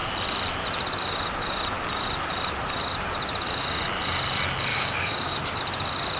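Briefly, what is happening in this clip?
Steady heavy rain falling on foliage and ground.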